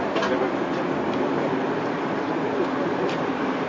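Steady outdoor background noise with faint, distant voices and a few brief clicks.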